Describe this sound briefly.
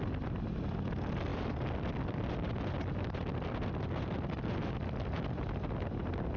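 Harley-Davidson V-twin motorcycle engine running steadily at cruising speed, mixed with wind rushing over the microphone.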